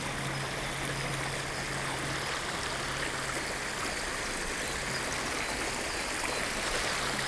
Klein Wall, Löcknitztal, Grünheide, Deutschland - sound of river Löcknitz
sound of the beautiful river Löcknitz, at village Klein Wall, near bridge
(Sony PCM D50, DPA4060)